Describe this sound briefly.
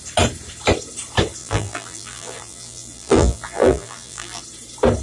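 Kitchen clatter: pots, dishes and utensils knocking and clinking on the counter in a string of separate knocks.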